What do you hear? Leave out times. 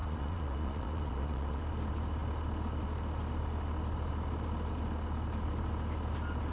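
John Deere 7610 tractor's six-cylinder diesel engine running steadily while pulling a no-till grain drill.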